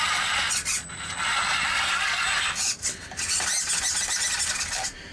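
Electric drivetrain of a Tonka toy tractor converted to radio control with a 1/10-scale drive train, whirring in three bursts of about a second each as it drives and turns, with a thin high whine.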